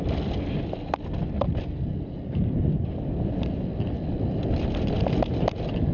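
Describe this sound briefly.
Wind buffeting a helmet-mounted camera and a downhill mountain bike's tyres and frame rattling over a rough dirt track at speed.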